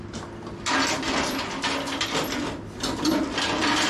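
Bandsaw's all-steel stand being dragged and twisted across a gravel floor: a rough, crunching scrape that starts about a second in and goes on in uneven pushes.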